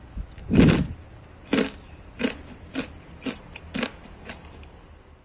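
Crispy fried intestine chips (keripik usus) crunching as they are eaten: one loud bite about half a second in, then six sharp crunches about half a second apart as they are chewed.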